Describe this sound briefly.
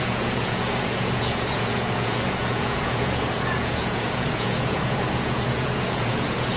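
A steady low hum with background rumble, with faint short chirps of house sparrows at the feeder now and then.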